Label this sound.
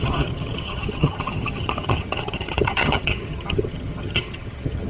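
scuba bubbles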